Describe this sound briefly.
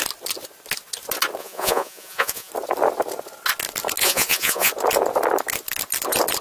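Small metallic clicks and taps of a spanner working on a tractor's diesel injection pump.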